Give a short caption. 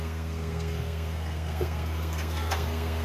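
Boss Vac hydrovac unit with its 4310 vacuum blower running steadily, a loud low drone with a steady hum, as the vacuum tube sucks up soil and water from a hole loosened by a water wand.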